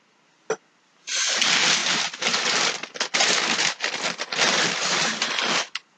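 Loud crinkling and rustling of packaging being dug through by hand, in several bursts with short gaps over about four and a half seconds, after a single click about half a second in.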